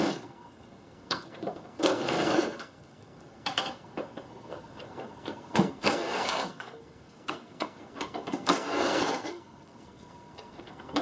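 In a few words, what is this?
power driver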